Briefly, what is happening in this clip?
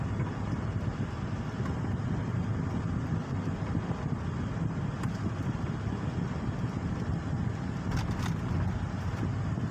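Car interior noise while driving: a steady low rumble of engine and tyres on the road, heard from inside the cabin.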